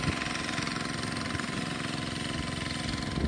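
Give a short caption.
Kubota two-wheel walking tractor's single-cylinder diesel engine running steadily as it tows and powers a boom crop sprayer.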